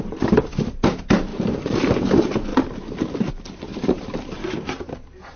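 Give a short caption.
A cardboard shipping case being opened and unpacked: tearing and crinkling of tape and cardboard.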